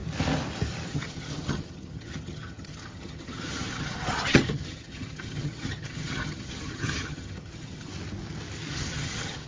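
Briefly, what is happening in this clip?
Thick paste of pine cleaner, Comet cleanser and grout squelching and crackling as gloved hands squeeze and wring scrub sponges loaded with it, with three sharp clicks along the way.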